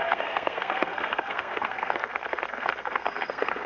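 A crowd applauding: dense, steady clapping.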